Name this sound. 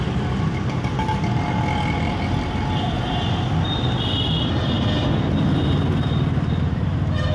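road traffic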